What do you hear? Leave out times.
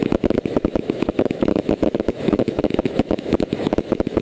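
Fireworks fired at close range: a rapid, unbroken volley of bangs as shots launch and burst overhead.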